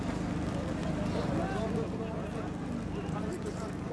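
A crowd of men's voices shouting and calling over one another, with no single clear speaker, over a steady low rumble.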